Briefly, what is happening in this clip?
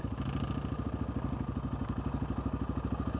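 Enduro dirt bike engines running under way.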